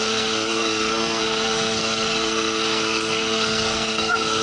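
Yamaha YXZ1000R side-by-side's three-cylinder engine running at a steady cruise under way, with wind and road noise in the open cab.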